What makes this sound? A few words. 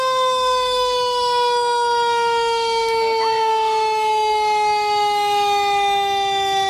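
siren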